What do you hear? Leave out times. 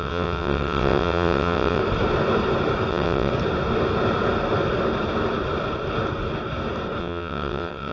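A vehicle driving on a wet road in the rain.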